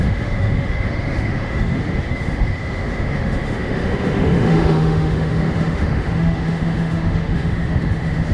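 Steady running noise of a moving vehicle, with a faint high steady whine throughout and a low hum that sets in about four and a half seconds in.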